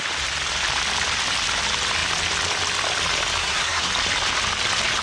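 Whole quail deep-frying in a wok of hot oil: a steady, dense crackling sizzle.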